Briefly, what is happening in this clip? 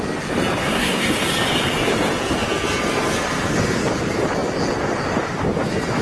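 Small two-stroke engines of several racing karts running as the karts race round the track.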